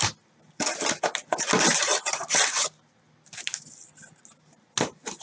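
Cellophane-wrapped Panini Prizm trading card packs crinkling and rustling as they are lifted out of the box and stacked, in a run of crackles for the first three seconds, then a few sparser ones and a sharp crackle about five seconds in.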